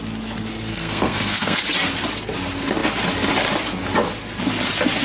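Plastic wrapping rustling and crinkling as it is pulled off a coffee maker, in uneven bursts, with a single light knock about half a second in.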